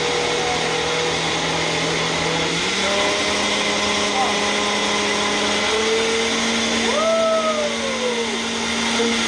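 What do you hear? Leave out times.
Ninja countertop blender running, blending a liquid sauce in its jar with a steady motor hum.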